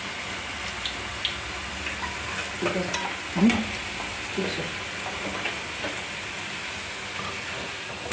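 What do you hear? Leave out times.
Puris deep-frying in hot oil: a steady sizzle, with a few light knocks of a utensil against the pan.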